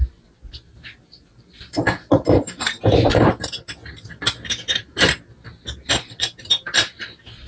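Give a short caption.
Metal parts of a small vintage balance scale clicking, clinking and knocking as they are handled and fitted onto the scale's base by hand. The knocks come at irregular intervals.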